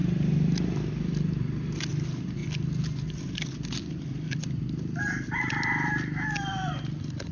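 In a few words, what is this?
rooster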